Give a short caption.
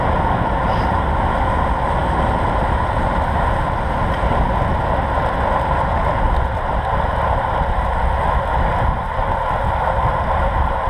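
Steady wind rush and tyre noise from a road bike riding at speed in a group, with wind buffeting the bike-mounted camera's microphone.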